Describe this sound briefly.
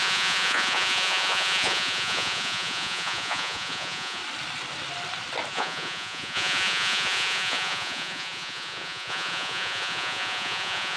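Hot oil crackling in a steel kadhai, with a few metal knocks.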